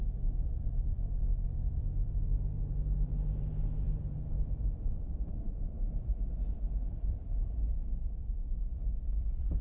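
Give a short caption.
Toyota Land Cruiser Prado diesel engine heard from inside the cabin while driving, its note rising as it pulls and falling back.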